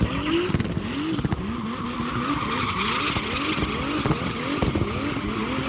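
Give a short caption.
A drift car's engine revving up again and again in quick rising sweeps, under the continuous screech of its rear tyres sliding sideways.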